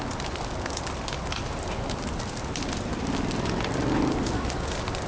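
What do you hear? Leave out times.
Bonfire of brush and rotten deadwood burning, with irregular sharp crackles and pops over a steady low hiss.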